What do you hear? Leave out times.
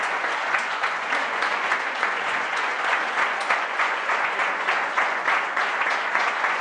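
Applause from a roomful of people.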